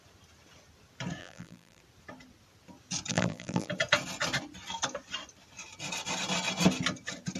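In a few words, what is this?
kindling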